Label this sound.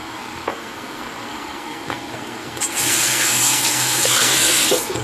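water tap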